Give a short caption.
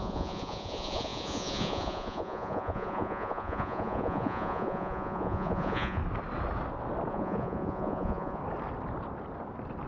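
Water rushing and splashing around a surfboard riding and paddling through small waves, a steady churning noise picked up by a GoPro action camera's microphone close to the water.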